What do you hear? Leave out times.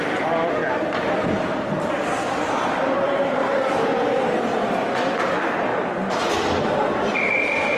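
Ice-hockey arena ambience: indistinct chatter from players, benches and spectators, with scattered knocks of sticks and pucks.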